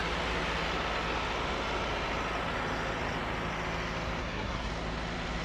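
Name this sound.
concrete pump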